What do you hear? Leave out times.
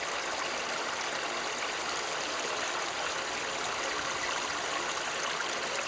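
Water from a lake outlet pouring through a wire-mesh-covered grille and splashing over a low step, a steady rush at full flow through the freshly cleared grille.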